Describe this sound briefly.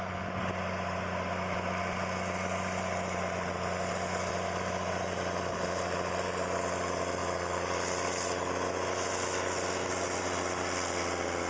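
Case STX 450 Quadtrac tracked tractor's diesel engine running steadily under load as it pulls a chisel plough past, a constant deep engine note throughout.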